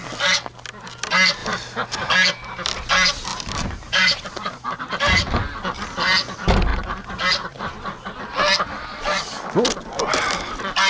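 A flock of domestic ducks quacking and calling, many short overlapping calls without a break. Two dull thuds come about five and six and a half seconds in.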